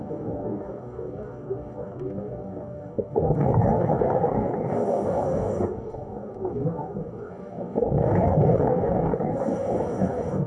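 Scuba diver breathing through a regulator underwater: two gurgling bursts of exhaled bubbles a few seconds apart, each ending in a short high hiss.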